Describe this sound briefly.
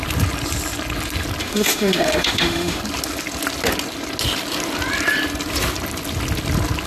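A metal spatula scooping ghee into a large metal pot of cooking tripe, clicking and knocking against the pot a few times over the simmering of the pot's contents.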